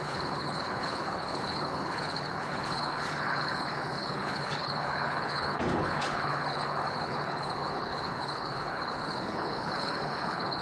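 Steady outdoor background noise with a high-pitched buzz, broken about halfway through by a single sharp knock that dies away within half a second, followed by a fainter second knock.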